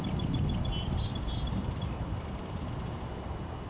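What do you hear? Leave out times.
A few knocks and one sharp click of gear being handled on a plastic fishing kayak, over a steady low rumble.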